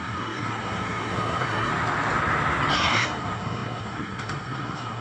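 A cat meows once, a short call falling in pitch about two and a half seconds in, over a steady background hum.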